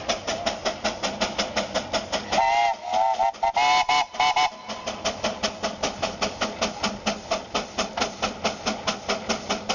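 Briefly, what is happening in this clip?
Steam traction engine under load pulling a plow: a steady, rapid beat of exhaust chuffs from its stack.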